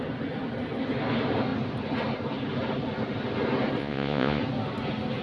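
A steady engine drone that swells and eases slightly a few times.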